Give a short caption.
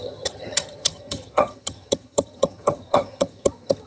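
Wooden pestle pounding dried red chillies and salt in a stone mortar.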